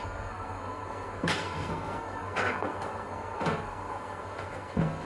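About five sharp knocks and slaps, roughly one a second, over a steady low hum: dough and tools being handled on a steel work table.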